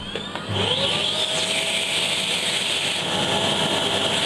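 Vacuum cleaner motor spinning up with a rising whine in the first second, then running steadily with a loud rushing hiss as its hose is held to a laptop's cooling vent to suck out the dust.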